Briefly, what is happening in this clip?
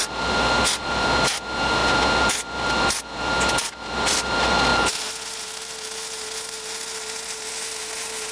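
A handheld electric power tool working on steel: a high motor whine in a run of short passes.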